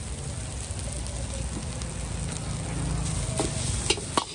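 Food sizzling as it cooks, with a few sharp knocks near the end.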